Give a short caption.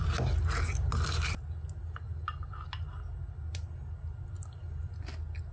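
Wooden spoon stirring crunchy roasted grains through yogurt in a glass tumbler.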